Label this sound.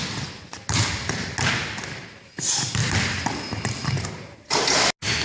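basketball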